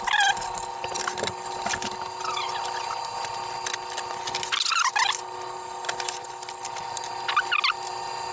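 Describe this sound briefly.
Steady hum of a powered Creality Ender 3 3D printer's fan.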